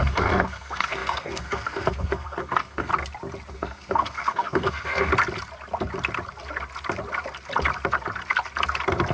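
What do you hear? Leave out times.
Water splashing and gurgling against the hull of a small sailboat under way, in irregular surges.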